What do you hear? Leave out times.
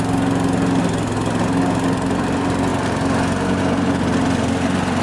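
Sterwins petrol walk-behind rotary lawn mower running steadily at an even engine pitch while cutting long grass.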